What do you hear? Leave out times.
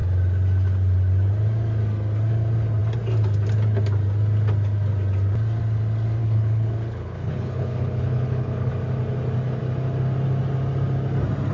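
Polaris Ranger side-by-side's engine droning steadily as it drives, heard from inside the open cab, its pitch stepping up and down a few times with speed.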